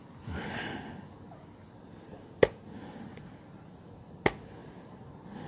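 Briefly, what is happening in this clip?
Crickets chirping steadily and faintly.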